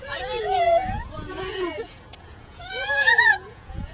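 A child's high-pitched, wordless squeals: two drawn-out calls sliding up and down in pitch, about two and a half seconds apart, with low rumbles of wind on the microphone between them.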